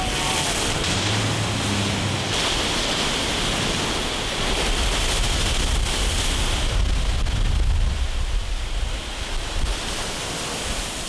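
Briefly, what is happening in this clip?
Heavy storm surf from an offshore hurricane swell breaking against a concrete sea wall and rocks: a continuous rush of water and hiss of spray.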